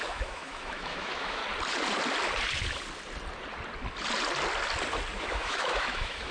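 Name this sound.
lake waves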